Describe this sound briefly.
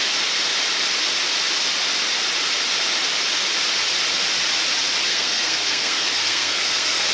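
Rain pouring down steadily onto shrub foliage, an even hiss with no breaks.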